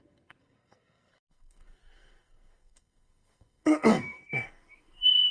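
A man clears his throat twice, harshly, about three and a half seconds in. A short, thin, high wavering tone follows.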